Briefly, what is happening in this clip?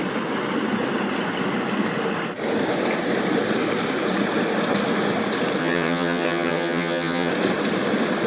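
Steady rush of water flowing into a small pond, under a constant high insect drone.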